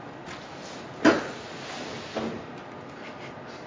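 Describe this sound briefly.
Scuffs, light knocks and rustling of clothing as a man squeezes through a person-shaped hole cut in a drywall partition.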